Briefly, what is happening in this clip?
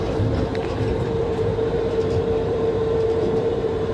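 Metro-North M7 electric railcar heard from inside its restroom.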